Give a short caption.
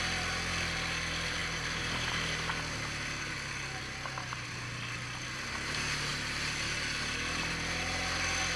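ATV engine running while the quad rides a muddy trail, its pitch rising and falling with the throttle over steady tyre and wind noise.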